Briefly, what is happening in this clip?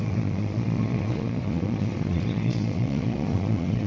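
Elizabeth line Class 345 train running into an underground platform behind glass platform screen doors.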